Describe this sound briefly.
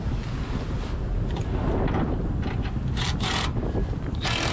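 Wind buffeting the microphone with scattered clicks and knocks of hand tools on the fan's motor mount.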